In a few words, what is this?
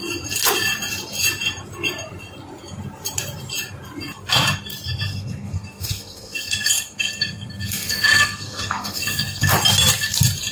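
pliers and wire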